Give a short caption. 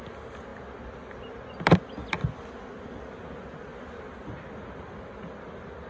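Honeybees buzzing steadily around an open hive.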